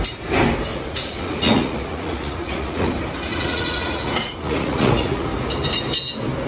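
Machine-shop noise: machinery running steadily, with frequent sharp metallic clinks and knocks of steel parts being handled, several in quick succession near the end.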